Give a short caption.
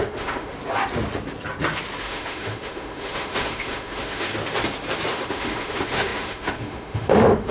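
Sneakers being packed into a cardboard shoebox.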